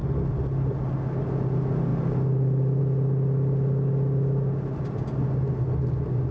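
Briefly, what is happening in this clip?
Shelby GT500's V8 engine heard from inside the cabin, pulling steadily around the track with road and wind noise.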